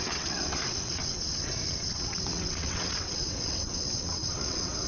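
A steady, high-pitched drone of insects, with a few faint light clicks.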